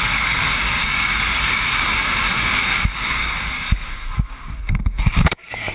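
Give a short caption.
Steady rushing road and wind noise of a car in motion.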